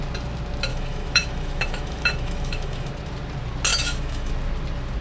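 A glass bowl clinking against a steel wok as cooked rice is tipped and scraped out of it: a series of light clinks about every half second, with a louder scrape about four seconds in. A steady low hum from the range hood fan runs underneath.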